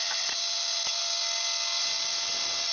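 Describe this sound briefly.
CNC milling machine's end mill cutting a metal plate: a steady, high-pitched cutting hiss over several constant tones.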